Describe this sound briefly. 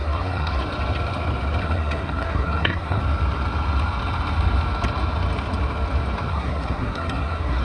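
Underwater ambient noise picked up by a submerged camera inside a crab trap: a steady low rumble with a thin high hum over it, broken by a few scattered clicks.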